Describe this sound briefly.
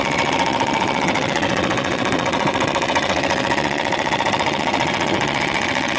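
Backhoe loader diesel engines working under load while digging, a loud, rapid, even clatter.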